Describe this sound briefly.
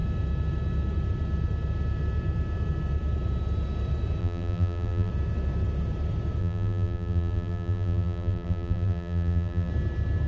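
Airbus AS350 B3e helicopter in steady cruise, heard from inside the cabin: a loud, even rotor and turbine rumble with a steady high whine over it.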